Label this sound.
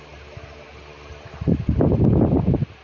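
microphone handling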